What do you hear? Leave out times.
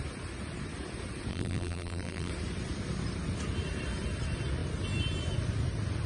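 Fast-flowing muddy floodwater rushing, with heavy rain, as a steady noisy rush that slowly grows louder.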